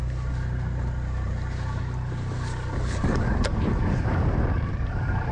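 A boat's engine running with a steady low drone; about three seconds in, a rougher, louder rumble joins it.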